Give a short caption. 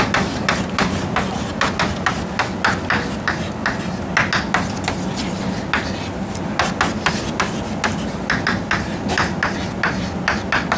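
Chalk tapping on a blackboard as figures are written: many short, sharp clicks in quick irregular runs.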